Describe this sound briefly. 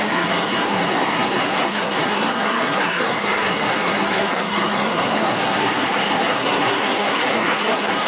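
Small pellet mill running steadily under load, its rollers pressing cut grass through the die, with a dense rattle and a few sharp clicks.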